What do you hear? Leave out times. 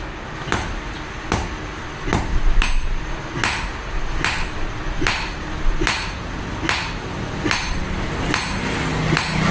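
Blacksmith's hand hammer striking a red-hot steel knife blank, forged from bearing steel, on an anvil block.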